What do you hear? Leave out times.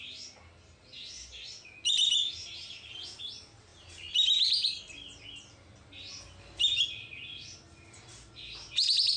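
A kapas tembak (olive-winged bulbul) calling.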